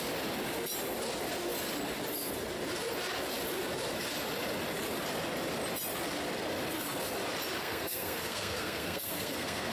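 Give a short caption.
Cars of a manifest freight train rolling past close by: a steady loud rumble of steel wheels on rail, with irregular clicks and clacks as the wheels cross rail joints.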